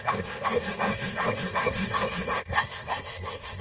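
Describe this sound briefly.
Hacksaw with an 18 TPI Sandflex blade cutting through the thin-walled cam tunnel of a cast aluminium Kawasaki Z1 cylinder head, in rapid, even back-and-forth strokes.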